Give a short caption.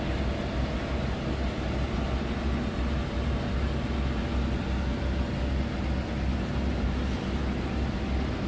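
Steady hum inside the cabin of a Daihatsu Zebra Espass idling with its 1.3-litre fuel-injected four-cylinder engine and the air-conditioning blower running on full.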